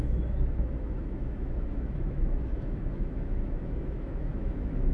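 Steady low rumble of a vehicle travelling at highway speed, engine and tyre noise on the road.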